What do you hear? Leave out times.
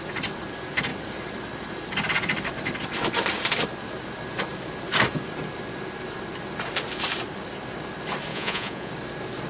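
Metal workshop handling and welding on a small scrap-metal figure in a bench vise: scattered metal clinks and knocks.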